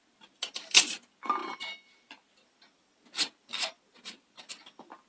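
A kitchen knife slicing shallots held in the hand: a series of short, sharp cuts at an irregular pace, with the cut pieces dropping into a steel mixer jar.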